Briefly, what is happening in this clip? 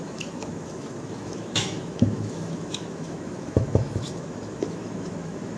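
Eating rice by hand: chewing and mouth smacks, with fingers mixing rice on a plate.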